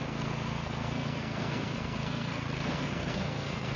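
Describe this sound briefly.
Troy-Bilt Storm 2410 two-stage snowblower's 208cc Powermore single-cylinder engine running steadily under load, its auger and impeller chewing through snow and throwing it out of the chute.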